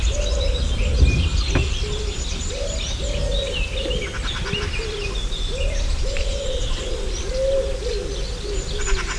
Bredereiche, Fürstenberg/Havel, Deutschland - morning at the river Havel
morning at the river Havel, village of Bredereiche. Drone from cars on cobblestones, an angler leaves the place, jackdaws around.
(Sony PCM D50, Primo EM 172)
Brandenburg, Deutschland, 13 July 2019